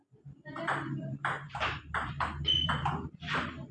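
Table tennis rally: the ping-pong ball clicking off the rubber paddles and bouncing on the table in quick succession, starting about a second in.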